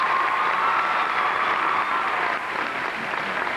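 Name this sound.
applause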